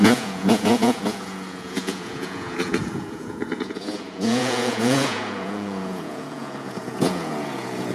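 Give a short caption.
Honda CR250R's 250cc two-stroke engine, fitted with a Pro Circuit R-304 shorty silencer, revving hard as the dirt bike is ridden.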